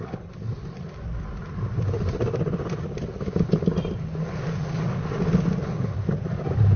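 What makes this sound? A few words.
scraping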